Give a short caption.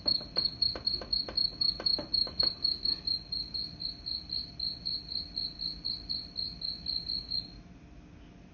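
Recorded cricket chirping played through a smartphone speaker as a rat-repellent sound.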